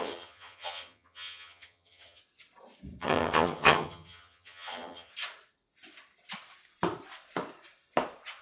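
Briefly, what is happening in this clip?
An old steel door being unlatched and swung open.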